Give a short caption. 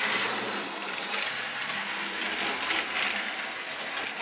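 Small electric motor and wheels of an On30 model tram whirring on the track, with fine clicking, heard close to the microphone. It starts abruptly, grows louder.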